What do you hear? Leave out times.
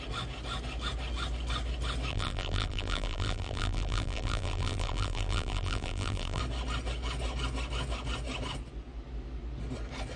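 Jeweler's saw with a fine blade cutting 14-gauge copper sheet on a wooden bench pin: quick, even back-and-forth strokes.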